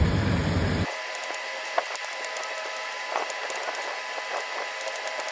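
Chicken pieces frying in hot oil in a wok, a loud even sizzle, cut off after about a second by a knife chopping onion on a cutting board: scattered sharp taps and clicks of the blade hitting the board.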